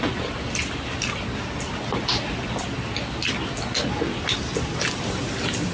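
Close-miked chewing of a mouthful of rice and fried food, with wet mouth clicks and lip smacks, several sharp ones from about two seconds in, over a steady hiss of rain.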